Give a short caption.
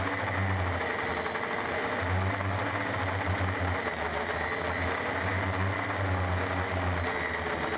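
Homemade Arduino quadcopter's electric motors and propellers running loud and steady as it lifts off and climbs, heard up close from a camera on its frame. The pitch wavers as the motor speeds keep adjusting, over a low rumble that comes and goes.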